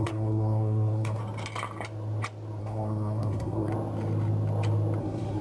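Scattered light metallic clinks and clicks as a trailer jack's wheel and its bolt are handled and fitted into the jack's bracket, over a steady low hum.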